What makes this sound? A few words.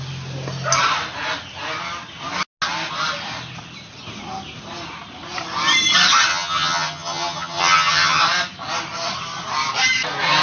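poultry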